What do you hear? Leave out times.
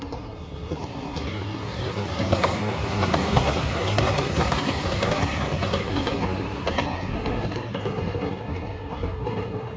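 JR Shikoku 2700 series diesel limited express train passing.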